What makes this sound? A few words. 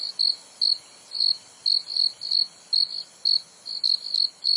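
cricket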